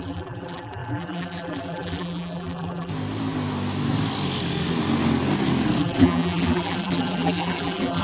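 Enduro motorcycle engines revving up and down as riders power up a loose dirt track, getting louder from about three and a half seconds in as a bike passes close by.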